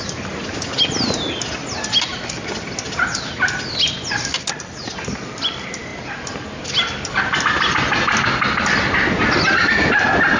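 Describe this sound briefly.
A flock of wild turkeys calling.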